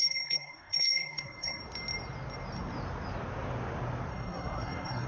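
A metal-tube wind chime jingles in the wind, with a few clear strikes in the first second and a half that ring out. From about two seconds in, steady wind noise rises, with a few faint high chirps near the end.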